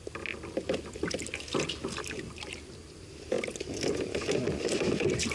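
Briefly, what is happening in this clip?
Handling noise from working a hook loose from a catfish in a rubber-mesh landing net on a kayak.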